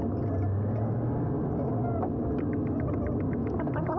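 Car driving on a road, heard from inside the cabin: a steady low rumble of engine and tyre noise with scattered light ticks.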